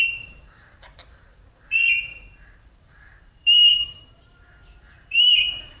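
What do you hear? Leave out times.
Pet green parakeet calling.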